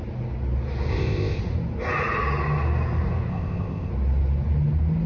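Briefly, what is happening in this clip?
A steady low rumble.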